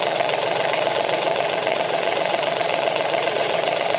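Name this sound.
tractor engine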